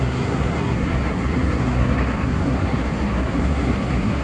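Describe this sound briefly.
Large turbocharged diesel engine idling steadily.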